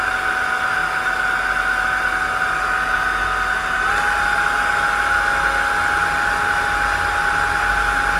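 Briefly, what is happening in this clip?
Small rechargeable bladeless desk fan running: a steady motor whine over a rush of air.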